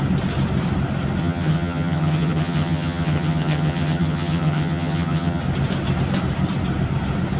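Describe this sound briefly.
Fishing boat's engine running with a steady low drone, under a constant wash of rushing water from the sea and the deck hose, with scattered faint clicks.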